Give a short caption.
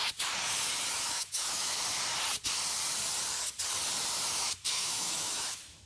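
SATA Jet 100 B RP gravity-feed spray gun spraying water in a run of back-and-forth passes.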